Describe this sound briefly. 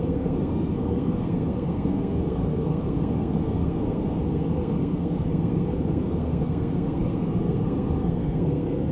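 Inside an MRT-3 light-rail car running along the elevated track: a steady rumble of the moving train.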